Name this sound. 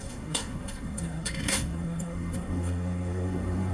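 tableware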